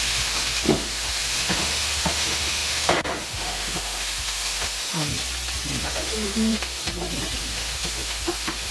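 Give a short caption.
Seasoned chunks of filet mignon searing in smoking-hot oil in a frying pan: a steady, loud sizzle with occasional sharp pops and crackles.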